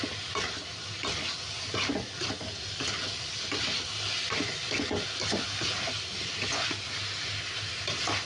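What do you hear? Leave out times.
Chopped green chillies and shallots sizzling in hot oil in a metal wok, with a spatula scraping and clattering against the wok as they are stir-fried.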